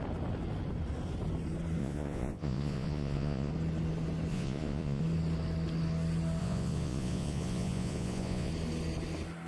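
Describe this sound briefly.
A small fishing boat's outboard motor running steadily at cruising speed.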